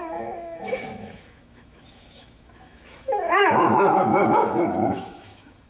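A dog whining in two drawn-out, wavering calls: a shorter one near the start, then a louder, longer one past the middle.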